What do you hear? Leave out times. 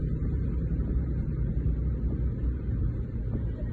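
Heavy tropical rain on a car's roof and windshield, heard from inside moving cars, as a steady hiss broken by abrupt cuts between clips.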